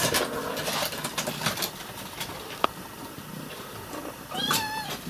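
A domestic cat gives one short meow about four seconds in, after a stretch of faint rustling and a single sharp tick.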